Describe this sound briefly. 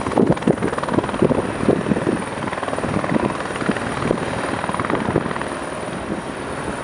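Eurocopter AS-555 Fennec twin-turboshaft helicopter running with its rotor turning, a high turbine whine over the rotor noise, as it lifts into a hover.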